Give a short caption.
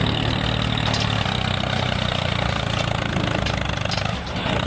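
Tractor engine running steadily at a constant, idle-like speed.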